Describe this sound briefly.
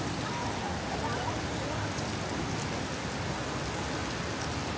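Steady heavy rain, a constant hiss with faint ticks of drops.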